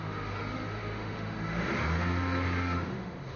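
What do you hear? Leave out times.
Diesel engine of a crawler pile driver running steadily at idle.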